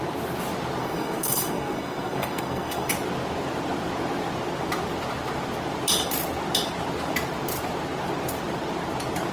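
Ratchet and socket clinking against a stamped-steel valve cover as its bolts are loosened: a handful of sharp metallic clinks, the loudest cluster about five and a half seconds in. Under them is the steady rush of a large drum shop fan.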